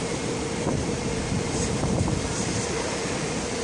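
SMRT C151B metro train standing at the platform with its doors open, its onboard equipment giving a steady hum with a constant mid-pitched tone.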